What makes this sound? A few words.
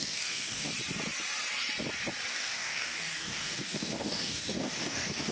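steam locomotive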